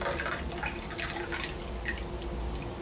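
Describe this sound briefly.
Brewed coffee pouring from a glass French press (IKEA UPPHETTA) through its plunger filter into a ceramic mug.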